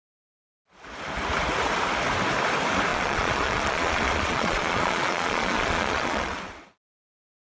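Clear, shallow mountain stream running over a small riffle: a steady rush of water that fades in about half a second in and fades out near the end.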